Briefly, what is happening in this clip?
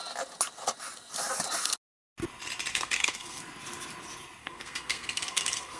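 Hand tools cutting dry birch wood.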